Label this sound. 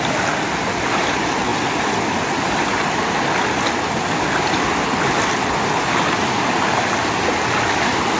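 river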